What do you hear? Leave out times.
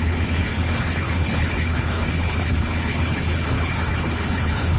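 Steady low mechanical drone of running engines and pumping machinery, with a faint high whine and no distinct knocks or changes.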